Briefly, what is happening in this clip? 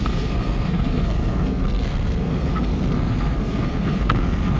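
Steady wind rush over an action camera's microphone while riding at speed, over road noise, with a few brief clicks.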